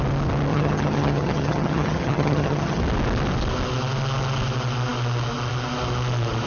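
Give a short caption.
Multirotor camera drone's propellers humming steadily.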